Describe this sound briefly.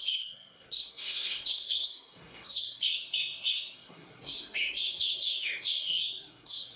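Golden-fronted leafbird singing to call its flock.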